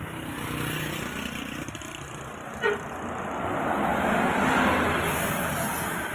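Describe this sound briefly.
Mercedes-Benz coach bus engine running as the bus comes up the road and passes close by. The engine rises in pitch.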